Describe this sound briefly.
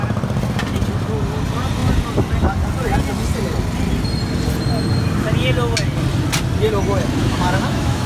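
Busy street ambience: a steady low rumble of traffic with background chatter.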